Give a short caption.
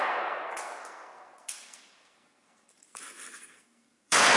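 Five revolver shots: four in quick succession.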